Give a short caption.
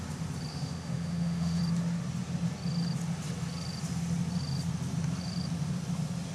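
Kubota DC70 combine harvester's diesel engine running steadily while it harvests rice, a constant low mechanical drone.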